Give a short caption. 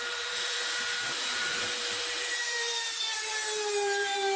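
A Dremel-type rotary tool running at high speed and cutting into the plastic hub of a dryer blower wheel stuck on the motor shaft. It makes a steady whine whose pitch sags and recovers several times as the bit bites into the plastic.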